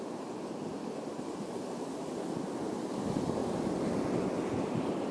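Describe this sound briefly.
Sea surf breaking and washing over a shallow rocky shore.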